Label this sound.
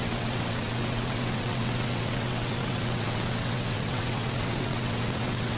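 soundtrack noise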